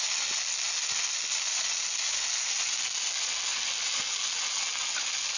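Potatoes, honey mushrooms and meat frying in a saj pan over a campfire: a steady sizzle with a few small pops.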